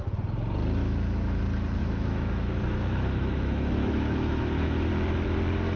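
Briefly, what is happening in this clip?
Honda Super Cub C125's single-cylinder engine running under way, with wind and road noise.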